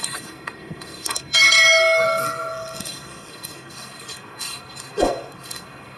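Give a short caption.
A few light knocks.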